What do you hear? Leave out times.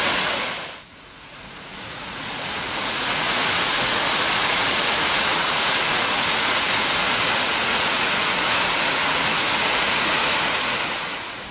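A mountain waterfall pouring, heard as a loud, steady rush of water.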